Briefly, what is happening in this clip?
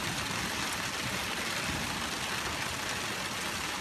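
Steady rain falling, an even hiss.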